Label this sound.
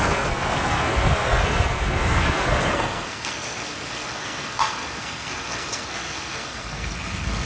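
rain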